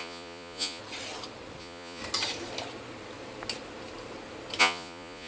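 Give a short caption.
A spatula stirring rice in a stainless-steel pot, clinking and scraping against the sides and rim.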